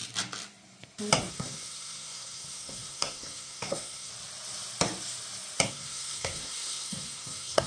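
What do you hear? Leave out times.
Chopped leeks frying in hot oil in a pot.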